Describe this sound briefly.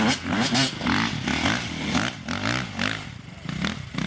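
Small dirt bike engine revving in repeated quick rises and falls in pitch as it is ridden along a dirt track, with some clattering.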